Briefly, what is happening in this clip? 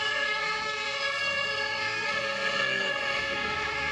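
German fire engines' two-tone sirens (Martinhorn) alternating high and low over and over, more than one siren sounding at once and out of step.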